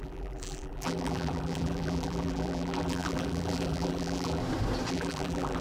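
A small motor starts up about a second in and runs with a steady hum, with scattered clicks over it.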